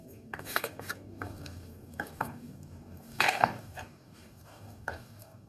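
Utensil scraping sardines in sauce out of a tin can into a glass bowl: scattered short clinks and scrapes of metal on the tin and the glass, with a louder clatter about three seconds in.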